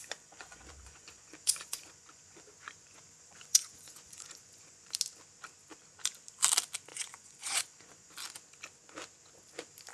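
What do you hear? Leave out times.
Close-up eating sounds: irregular crisp bites and crunching with chewing in between, some bites much louder than the rest. The food is chicken feet and crunchy raw vegetables such as bitter gourd.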